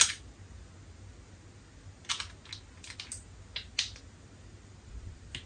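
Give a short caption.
Slime being pressed and mixed by hand, giving faint sticky clicks and pops in small irregular clusters.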